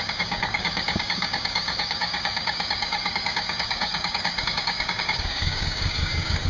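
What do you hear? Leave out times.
Off-road pickup's small four-cylinder engine working on a rock ledge, with gravel crackling under the tyres.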